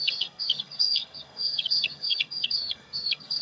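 Several baby chicks, two to seven days old, peeping: short, high, downward-sliding peeps, about four or five a second and often overlapping.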